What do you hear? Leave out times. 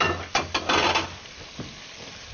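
Onions sizzling in hot oil in a frying pan as they are stirred with a silicone spatula.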